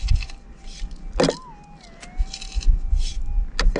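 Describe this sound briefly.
Metal detector's steady threshold hum, rising briefly in pitch several times as handfuls of dirt are passed over the coil to isolate a target, which turns out to be a tiny gold nugget. Gravel and stones scrape and rattle in a plastic scoop throughout.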